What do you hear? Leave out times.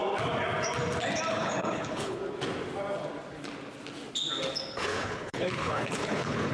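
Live sound of an indoor basketball game in a gymnasium: a basketball bouncing on the court floor with other short knocks, under players' and onlookers' indistinct voices and calls.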